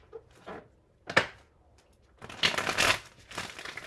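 A tarot deck being shuffled by hand: a few soft card flicks, a single sharp snap about one and a half seconds in, then a dense burst of cards shuffling for under a second a little after halfway.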